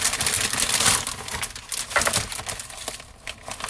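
Crinkling and rustling of bouquet wrapping and stems as the flowers are handled, densest in the first second, then scattered lighter rustles and clicks.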